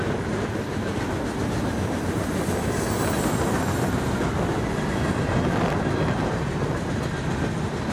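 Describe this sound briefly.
A long freight train's cars rolling past close by, mostly lumber-loaded centerbeam flatcars with some tank cars and boxcars, steel wheels rumbling and clattering on the rails.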